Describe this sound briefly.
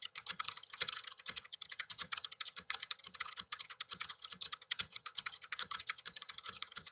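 Typing on a Royal Kludge RK84 mechanical keyboard in stock form, before any foam or stabilizer mods: a fast, continuous run of key clacks.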